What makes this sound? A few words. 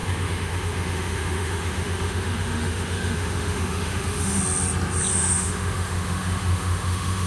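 outboard motor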